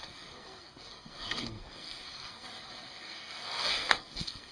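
Packed snow cut by a MinnSNOWta Roof Razor roof rake sliding down the rake's slide and falling off, a soft rushing swish that swells near the end, with one sharp knock about four seconds in.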